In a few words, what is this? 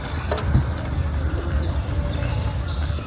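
water splashing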